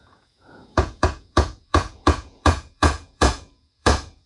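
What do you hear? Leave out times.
A hammer striking a steel socket used as a driver, tapping a new U-joint bearing cap down into a driveshaft yoke: a few faint clinks as the socket is set.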